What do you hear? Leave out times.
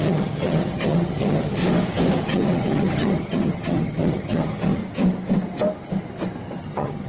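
Prussian P8 two-cylinder steam locomotive passing.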